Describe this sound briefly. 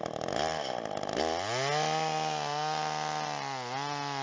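Gas chainsaw running at high revs while cutting through a thick felled tree trunk, its engine pitch rising and falling as the chain works through the wood.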